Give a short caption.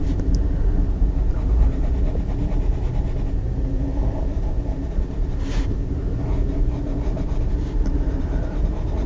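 Albrecht Dürer watercolour pencil shading on a coloring-book page: a soft scratching of pencil lead on paper that swells and fades with the strokes, with a few light taps.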